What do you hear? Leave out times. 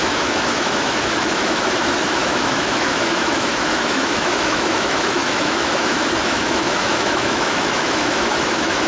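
Shallow mountain river flowing steadily over rocks and gravel, an even rush of water.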